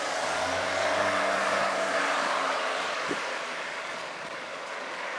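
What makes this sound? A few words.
car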